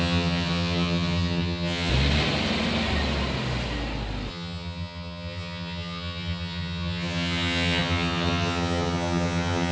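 Tractor engine revving up three times to drive the trailer's hydraulic tipper under a full load of logs, with a sharp clank near the end.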